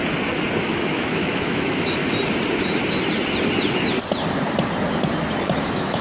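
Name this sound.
knife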